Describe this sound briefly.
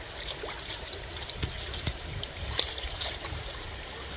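Shallow stream running over rocks, a steady rush of water.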